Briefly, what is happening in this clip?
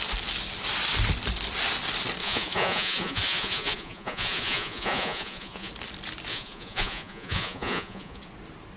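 Gloved hands handling a brass clock movement.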